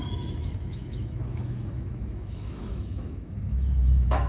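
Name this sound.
outdoor ambience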